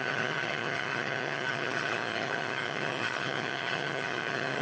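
Handheld electric mixer running at a steady speed, a motor hum with a steady high whine, its beaters whipping egg-and-sugar sponge cake batter.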